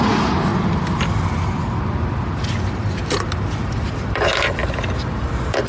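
A few light metallic clinks of hand tools being handled: a short cluster about four seconds in and a sharper one near the end, over low steady background noise.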